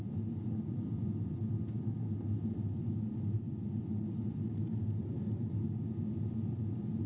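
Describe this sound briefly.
Steady cabin rumble inside a Boeing 777-300ER airliner in flight: the GE90 engines and rushing airflow heard from a window seat over the wing, even and unbroken, with a faint steady whine above the low roar.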